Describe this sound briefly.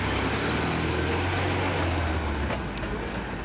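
A light box truck's engine running as the truck pulls away.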